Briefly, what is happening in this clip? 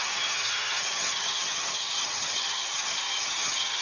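Angle grinder with a wire wheel scrubbing rust off the steel rear differential housing of a Toyota Tundra, stripping it toward bare metal.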